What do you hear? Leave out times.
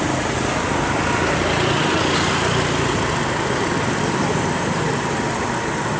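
Road traffic: the diesel engine and crawler tracks of a Kubota DC93 combine harvester running as it drives off down the road, mixed with motorbike engines.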